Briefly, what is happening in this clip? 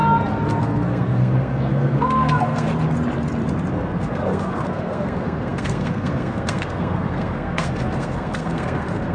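Armed drill team at work: sharp clacks and slaps of rifles being handled, with several held, high shouted calls, over a steady murmur of spectators and cadets.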